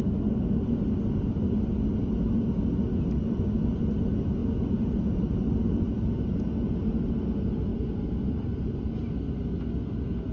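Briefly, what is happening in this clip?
Boeing 737-700 cabin noise while taxiing, heard from a seat over the wing: a steady low rumble from its CFM56-7B engines. A faint high whine rises slightly and holds.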